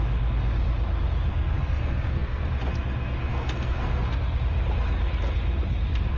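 Wind buffeting the microphone: a loud, steady low rumble that flickers rapidly in level.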